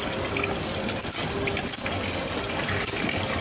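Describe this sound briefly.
Pruning shears snipping Japanese maple shoots: about ten short, sharp snips at irregular intervals as the branches are cut back.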